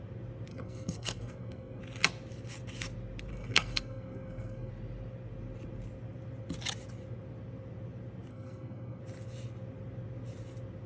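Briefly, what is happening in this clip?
Small sharp clicks and taps from handling nail-stamping tools (metal stamping plate, clear silicone stamper, scraper) on a tabletop.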